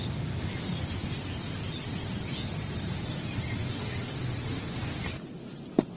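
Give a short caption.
Outdoor ambience.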